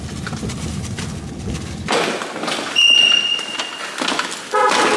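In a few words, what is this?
footsteps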